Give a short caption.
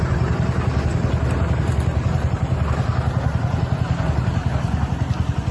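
An engine running steadily with a low, fast, even throb.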